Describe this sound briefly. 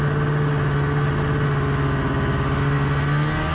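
1974 Arctic Cat Cheetah 340 snowmobile's Kawasaki 340 cc two-stroke engine running under way at a steady pitch.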